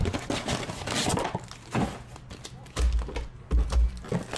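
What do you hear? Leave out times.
Foil trading-card pack wrappers and a cardboard blaster box being handled and torn open: irregular crinkling and tearing, with a few dull knocks as packs are set down.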